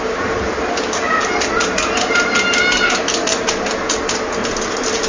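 Metal spoon clicking and clinking against a metal pan while stirring masala into simmering broth, the clicks coming quicker near the end.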